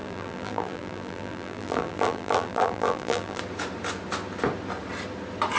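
Kitchen knife chopping garlic cloves on a cutting board: a few faint ticks at first, then quick knife taps from about one and a half seconds in, around three or four a second.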